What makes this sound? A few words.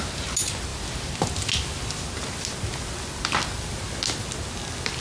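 clicks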